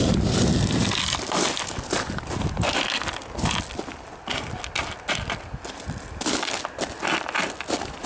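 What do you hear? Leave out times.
Irregular crunching and crackling as a large orange PVC sewer pipe is worked down over a smaller drain outlet standing in a gravel bed: plastic scraping on plastic and gravel shifting underfoot.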